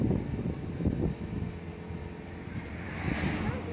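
Wind and road noise of a moving car heard through an open side window, a steady rumble with a brief rush of hiss about three seconds in.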